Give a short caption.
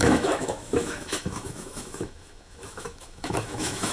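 Scissors cutting through packing tape on a cardboard shipping box.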